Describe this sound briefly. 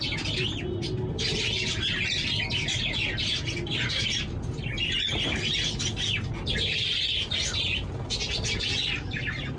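Caged pet birds chirping and squawking in a continuous, busy chatter, with short pauses here and there.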